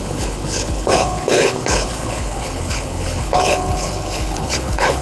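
Wooden spatula stirring and knocking against a cast iron wok, several sharp knocks with a brief metallic ring, over a faint sizzle of shallots and garlic frying in oil.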